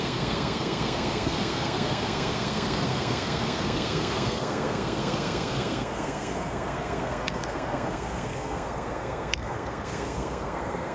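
River water rushing steadily, its hiss easing a little about six seconds in, with a few faint sharp clicks in the second half.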